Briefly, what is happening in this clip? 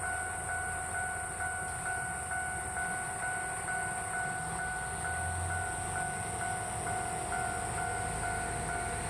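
Kanto Railway Kiha 0 series diesel railcar engine running at the platform.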